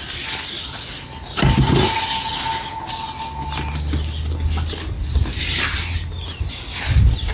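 A hollow concrete block is set down on another with two quick clunks about one and a half seconds in. A faint steady tone rings on for about two seconds after; otherwise only quiet outdoor background.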